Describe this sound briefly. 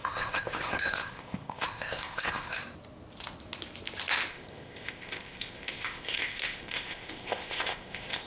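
Dried oregano, sage and thyme leaves crackling and rustling as they are crumbled by hand into a small glass jar, with light glass clinks.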